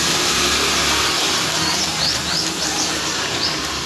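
A motor vehicle passing close by, its low engine noise swelling and fading within the first second and a half, followed by a few short rising bird chirps.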